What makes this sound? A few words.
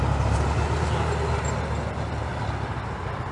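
vehicle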